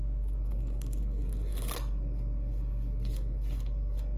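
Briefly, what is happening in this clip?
Metal palette knife scraping and tapping thick sand-stone texture paste on a paper palette and canvas.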